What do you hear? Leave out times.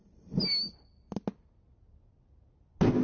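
Scattered sharp clicks and knocks of firecrackers being set on an oven's enamelled steel top.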